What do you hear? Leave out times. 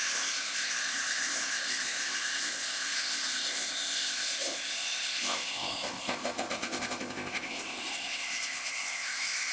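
Peppercorn Class A1 three-cylinder steam locomotive 60163 Tornado starting away with a train. Steam hisses steadily.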